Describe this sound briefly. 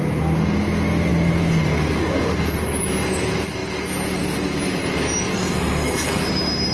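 City bus engine running close by, a steady low drone amid street traffic noise.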